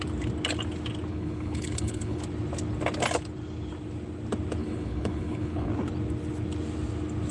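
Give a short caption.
Car interior noise.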